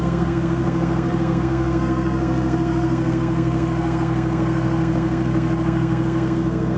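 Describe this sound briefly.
Challenger ultralight aircraft's engine and propeller running steadily in cruise flight: a constant drone with no change in power.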